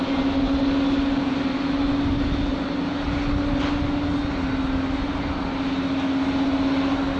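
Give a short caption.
Boeing 747-400's four jet engines running at low taxi thrust as the airliner lines up on the runway: a steady engine hum with a constant droning tone.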